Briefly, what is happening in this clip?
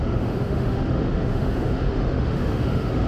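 N700S shinkansen train of the West Kyushu Shinkansen 'Kamome' at a station platform, a steady low rumble.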